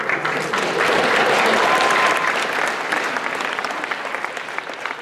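Audience clapping in a large hall, loudest in the first couple of seconds and dying down toward the end.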